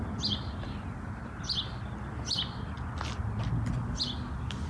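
A small bird chirping: short high chirps repeating about once a second.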